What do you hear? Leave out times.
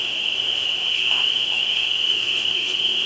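Steady high-pitched chorus of small frogs calling without a break, with a few faint crackles of dry leaves or husks being handled.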